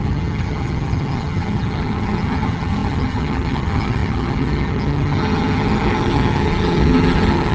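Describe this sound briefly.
Box truck manoeuvring.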